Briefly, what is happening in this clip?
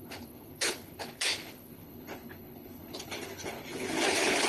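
Irregular metallic clinks and knocks of screws, a screwdriver and printer panels being handled while a laser printer is assembled at its base.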